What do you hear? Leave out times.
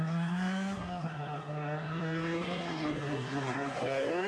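Historic rally car engine, mostly a Porsche 911's air-cooled flat-six, revved hard through a bend: the pitch climbs and drops again and again with each gear change and lift as the car passes.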